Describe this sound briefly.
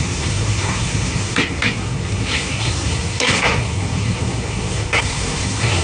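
Gas wok burner running with a steady low rush under a carbon-steel wok of hot liquid, with a few sharp metal knocks of the wok against the stove.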